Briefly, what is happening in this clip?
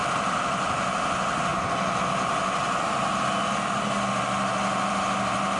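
1992 John Deere 770BH motor grader's diesel engine running steadily.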